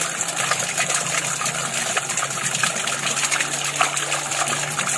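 A stream running steadily, its water trickling and splashing.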